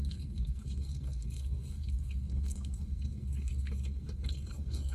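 Close-up chewing of crispy fried chicken wing, with many small crunchy crackles, over a steady low hum.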